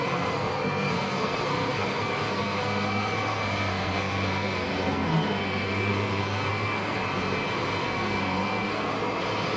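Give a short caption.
Kirby upright vacuum cleaner running steadily on carpet: a loud rush of air with a steady high motor whine, the low hum swelling and easing as the head is pushed back and forth.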